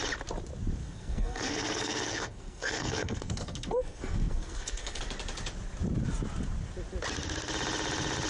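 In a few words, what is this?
gel blaster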